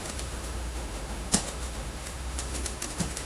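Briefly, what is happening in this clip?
Computer keyboard being typed on.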